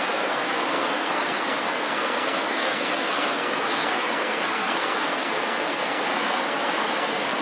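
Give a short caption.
Shallow, stony mountain stream rushing steadily over rocks and a small riffle.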